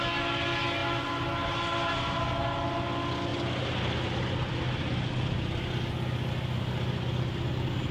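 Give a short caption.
An approaching freight train led by a 2050 class diesel locomotive, its engine a steady low drone.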